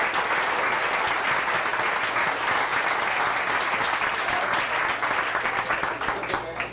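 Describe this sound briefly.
Onlookers clapping.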